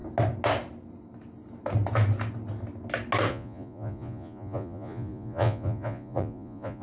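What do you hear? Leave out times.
Grey plastic vacuum cleaner housing being handled and fitted together: a dozen or so scattered clicks and knocks of plastic parts, over a faint steady hum.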